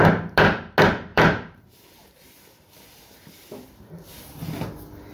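Four sharp blows in quick succession on a wooden door frame, then two lighter knocks a few seconds later: the frame is being knocked over at its foot to correct a gap where the door sits too tight.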